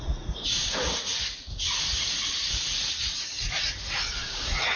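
Compressed-air spray gun hissing as it blasts octane (petrol) through a motorcycle throttle body to strip the carbon deposits. A short burst comes about a second in, then a long steady burst from about two seconds on.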